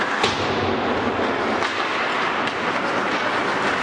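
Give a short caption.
Ice hockey play heard in an echoing indoor rink: a steady scrape and rush of skates on the ice, with a few sharp clacks of sticks striking the puck.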